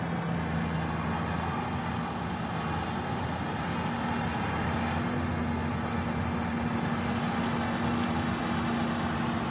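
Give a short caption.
Yanmar AG600A rice combine harvester running as it cuts and threshes rice, a steady engine hum with machinery noise that slowly fades as the machine moves away.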